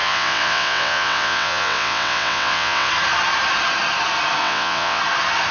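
Handheld hair dryer running steadily: an even rush of blown air with a faint steady whine.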